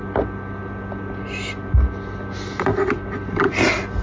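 Close handling noises over a steady low hum: a sharp click a third of a second in, a low bump about two seconds in, then a cluster of clicks and short rustles and another low bump near the end.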